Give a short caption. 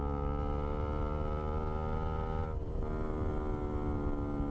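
KTM Duke 200's single-cylinder engine through a loud aftermarket Akrapovič-style full exhaust, pulling away and accelerating through several upshifts. Each gear's note climbs in pitch and drops sharply at the shift.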